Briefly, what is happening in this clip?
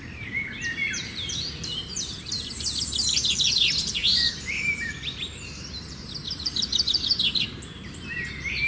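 Small songbirds singing: fast, high trills and chirps in repeated phrases.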